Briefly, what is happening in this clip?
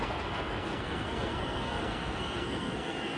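R160B subway train entering the station and braking to a stop, wheels rumbling on the rails under a high electric whine that steps between a few fixed pitches as the train slows.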